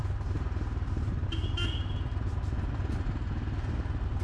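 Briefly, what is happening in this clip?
Motorcycle on the move: a steady low rumble of engine and wind on the microphone.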